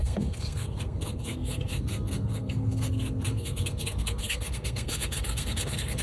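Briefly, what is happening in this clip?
Paintbrush dry-brushing white paint across rough, textured cast concrete in quick, repeated short strokes, a dry scratchy scrubbing.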